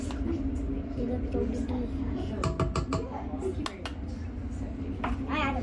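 Kitchen utensils clinking against a metal mixing bowl, with a quick cluster of sharp clinks about two and a half seconds in, over a steady low hum.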